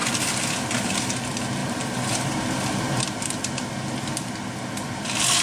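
Frozen peas rattling with many small clicks as they pour from a bag into a plastic measuring cup, over the steady bubbling of a pot boiling on a gas hob. Near the end the cupful is tipped into the boiling water with a short hiss.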